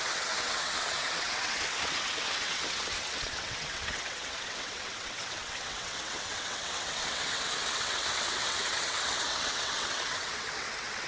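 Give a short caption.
Sewer manhole overflowing: water gushes up through the holes in the cover and rushes down a grassy bank in a steady splashing torrent. This is a sanitary sewer overflow after a heavy downpour.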